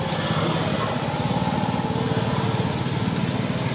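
A faint, steady low engine hum with a fine rapid pulse, with a few thin high tones above it.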